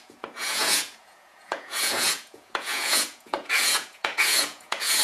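Steel card scraper pushed in about six short strokes across a veneered oak panel. It is removing dried glue squeeze-out and levelling the two veneer leaves at their joint.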